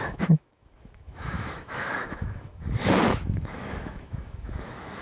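Several short bursts of rushing air noise on the helmet-mounted microphone of a moving motorcycle, the loudest about three seconds in, with the motorcycle running faintly underneath. The sound cuts out completely for a moment about half a second in.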